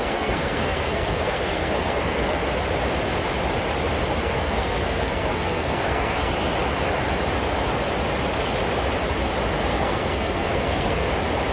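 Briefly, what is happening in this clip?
Steady low rumble of outdoor background noise, even throughout, with no distinct calls or knocks standing out.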